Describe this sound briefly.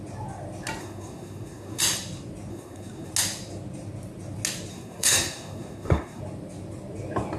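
Scissors snipping the crusts off slices of white bread.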